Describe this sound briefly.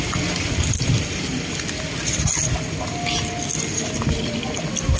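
A baby macaque and a rabbit chewing fresh leafy greens: faint scattered crunches and small snapping clicks of leaves and stems.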